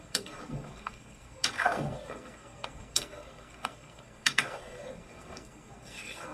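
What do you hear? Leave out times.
Spatula stirring chicken pochero in a metal wok of tomato-sauce broth, scraping the pan with a few sharp clinks against its side.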